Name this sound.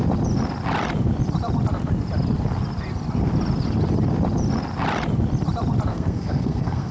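soundtrack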